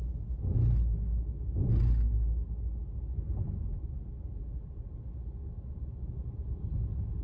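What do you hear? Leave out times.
Steady low rumble of tyre and engine noise heard inside a moving car's cabin.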